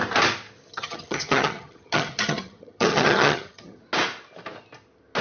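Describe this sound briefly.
Groceries being unpacked by hand: a plastic shopping bag rustling and food packages and jars being picked up and set down into plastic containers, in a string of short, irregular rustles and knocks.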